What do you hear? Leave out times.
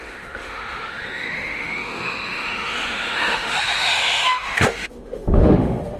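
Brushless motor of a VKAR Racing Bison V2 RC truggy, a 3670 motor on a 4S battery, whining as the throttle is worked, its pitch rising and falling.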